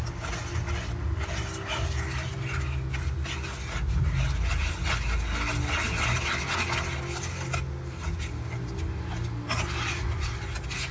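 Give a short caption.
Spatula stirring a milk and bread pudding mixture in a saucepan, scraping and rubbing round the pan with light knocks against its side, over a steady low hum.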